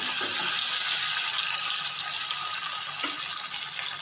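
Wet ground spice paste of coriander, cumin and chillies frying in hot oil in a kadai on a low flame, a steady sizzling hiss with a couple of faint knocks.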